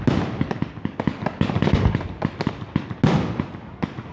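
Aerial fireworks display: a rapid string of sharp bangs from bursting shells, with crackle between them and one louder bang a little after three seconds in.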